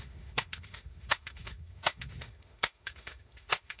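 Gamo M4 TAC multi-pump pneumatic pellet rifle being pumped up for a shot: a sharp clack at the end of each pump stroke, about every three-quarters of a second, with a low rumble of the lever between strokes.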